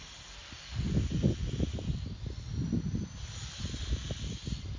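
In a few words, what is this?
wind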